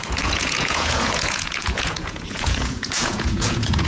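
Loose bolts clinking in a small plastic bag as it is carried, with crinkling of the bag and handling noise: an irregular scatter of small clicks and rustles, the loudest about three seconds in.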